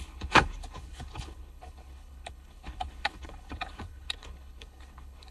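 Plastic wiring-harness connectors being worked loose and unplugged from a car's climate control unit. A sharp click comes about half a second in, followed by a run of small plastic clicks and taps.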